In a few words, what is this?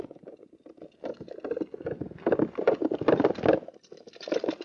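horse hooves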